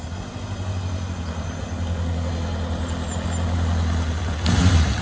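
A 1984 Honda CB750FD's air-cooled inline-four engine runs at low speed as the motorcycle rides slowly up towards the listener. It gets steadily louder as it draws close, with a further jump in loudness near the end.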